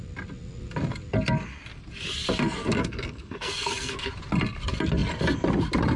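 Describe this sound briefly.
Hollow plastic knocks and clatter of a fish-measuring board being handled and set against a plastic kayak hull.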